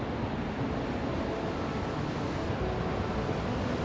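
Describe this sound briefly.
Mountain stream rushing over granite rapids and boulders: a steady, unbroken noise of running water.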